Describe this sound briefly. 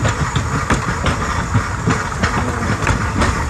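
Pedal rail bike's steel wheels rolling along old jointed railroad track: a steady rolling rumble and rattle with irregular sharp clicks and clacks as the wheels cross rail joints and rough spots on the lightly maintained line.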